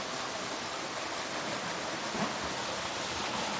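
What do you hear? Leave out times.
Narrow waterfall pouring down a rock face into a pool: a steady rush of falling water.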